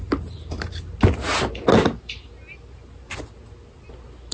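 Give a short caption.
Small plastic lip tint tubes and their applicator caps being handled over a packaging box.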